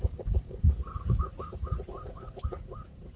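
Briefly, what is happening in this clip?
A bird calling a quick run of about eight short repeated notes, over a fast, steady pulsing chorus.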